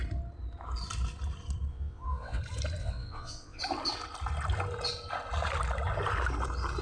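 Shallow muddy water sloshing and trickling around a person wading beside a staked gill net, over a steady low rumble.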